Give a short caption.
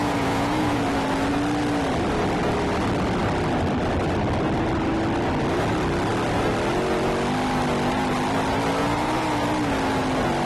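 Sprint car's V8 engine at racing speed, very loud from a camera mounted on the car.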